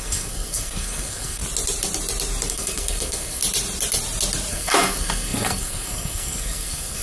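Metal hand tools clicking, tapping and scraping against an engine block while a seal housing is pried at, with one louder metal knock about four and a half seconds in.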